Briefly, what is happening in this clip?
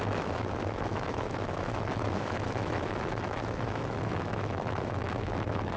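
Rushing airflow blasting the camera microphone in tandem skydive freefall, a loud steady roar.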